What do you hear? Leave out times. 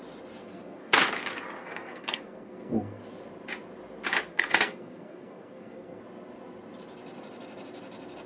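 Chalk-pastel pencil scratching over textured pastel paper.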